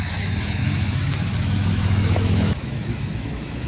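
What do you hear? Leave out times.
Road traffic on a wet street.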